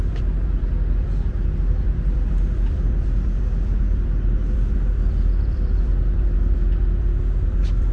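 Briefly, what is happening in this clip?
A steady low mechanical hum and rumble, like an engine or machine running without change, with a few faint ticks over it.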